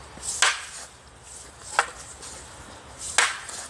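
Long wooden staffs clacking together in a paired staff drill: three sharp strikes about a second and a half apart, the middle one weaker.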